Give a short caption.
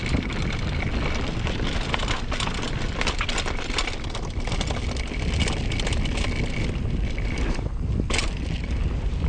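Mountain bike riding over a trail.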